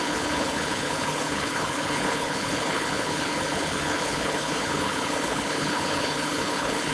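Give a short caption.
Electric stand mixer running steadily at a constant speed, beating cake batter after flour has been added.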